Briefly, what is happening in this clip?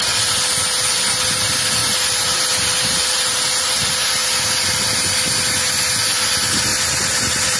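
INGCO electric drill running steadily with a small wire brush bit scrubbing over the spokes of an alloy wheel: a steady hiss over a steady whine.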